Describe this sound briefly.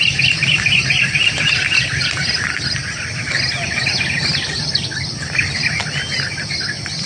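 Outdoor ambience of insects chirring steadily at a high pitch, with birds calling.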